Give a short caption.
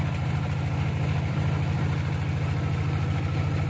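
Band sawmill running, its blade cutting lengthwise through a log as a wide slab is sawn off, over a steady low drone from the machine's drive.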